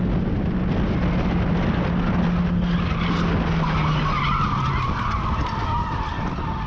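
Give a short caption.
Sport motorcycle engine running at highway speed under heavy wind rush.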